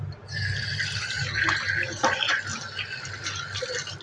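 Egg-coated bread rolls shallow-frying in hot oil in a pan: the oil sizzling with scattered small pops. The sizzle sets in about half a second in and dies down near the end.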